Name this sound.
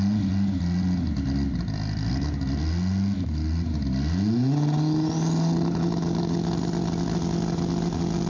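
car engine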